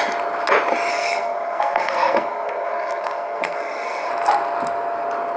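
A knife cutting through a soft, overripe mango on a wooden cutting board: several scattered knocks of the blade against the board, the loudest about half a second in, between quieter rubbing and scraping of the knife in the fruit.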